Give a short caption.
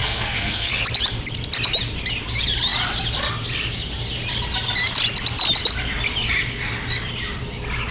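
Many caged lovebirds and other small birds calling at once: a constant shrill chatter of chirps and squawks.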